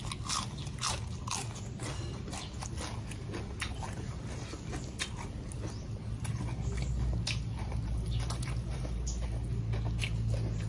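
A person biting and chewing crisp raw vegetable leaves. There are several sharp crunches in the first second and a half, then quieter chewing with a few faint clicks. A steady low hum comes up in the second half.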